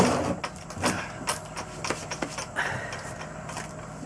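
Old weathered wooden door being pushed open, with scattered knocks and scrapes of steps and loose debris, and a brief faint creak about three seconds in. A voice trails off at the very start.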